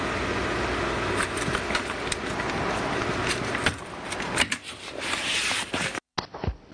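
Noise-based experimental track: a dense hiss with scattered clicks and crackles, cutting out suddenly to dead silence about six seconds in, then coming back quieter with a few more clicks.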